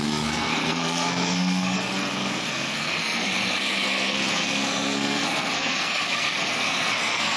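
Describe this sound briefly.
Cars driving through deep floodwater: engines humming and rising and falling in pitch as they pass, over a steady hiss of tyres pushing through and spraying water.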